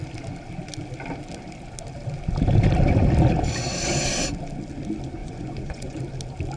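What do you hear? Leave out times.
Scuba diver's regulator breathing underwater.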